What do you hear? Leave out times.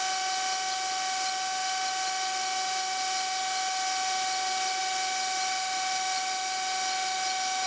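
Surface grinder with a Harig Grind-All fixture running with a steady high whine.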